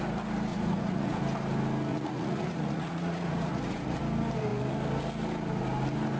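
Ride-on floor tile removal machine running steadily, its engine humming while the blade scrapes and cracks tiles loose from a concrete floor.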